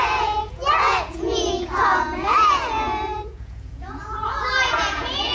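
Young children's voices, delivered in short phrases, with a brief lull about three and a half seconds in.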